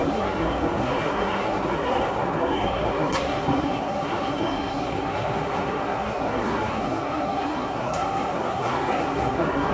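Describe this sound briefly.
A dental floss making machine, a vertical hydraulic press, running with a steady mechanical drone and a few sharp clicks as it cycles.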